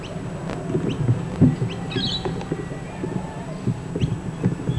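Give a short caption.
A dog barking now and then.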